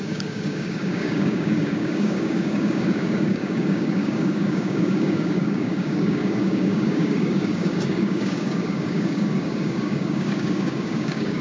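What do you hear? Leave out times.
Cabin noise heard inside a Boeing 757-200 beside the wing on landing: a steady rush of engine and airflow noise.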